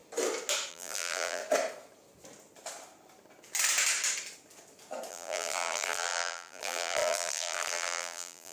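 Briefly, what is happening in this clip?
A coiled PVC air hose being handled, with rustling and crinkling noises.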